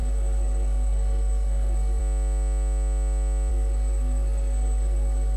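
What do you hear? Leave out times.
Steady electrical mains hum with many even overtones and a thin high whine, unchanging throughout; no boat or harbour sound comes through.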